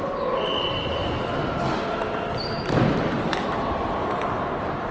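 Table tennis rally: the ball clicks sharply off the paddles and table, with a few short high squeaks and a heavier thud about three seconds in.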